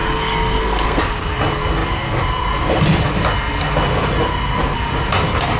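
Cordless stick vacuum cleaner running steadily on a tiled floor, its motor giving a constant whine. A few sharp knocks from handling cut through it, the loudest about halfway through and two close together near the end.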